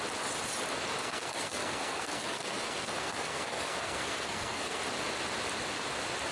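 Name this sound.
rain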